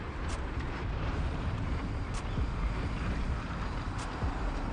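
Nukeproof Scout hardtail mountain bike rolling down a dirt singletrack, tyre and trail rumble mixed with heavy wind buffeting on the helmet-mounted camera. A few sharp clicks from the bike come about every two seconds.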